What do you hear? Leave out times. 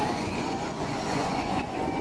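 Several large-scale petrol RC Baja buggies' small two-stroke engines buzzing at once. Their pitches rise and fall and overlap as the cars speed up and slow down through the track.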